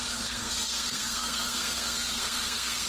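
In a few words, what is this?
shower spray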